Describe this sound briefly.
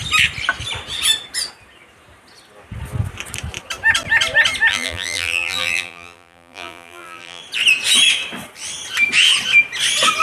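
Birds chirping and calling in clusters.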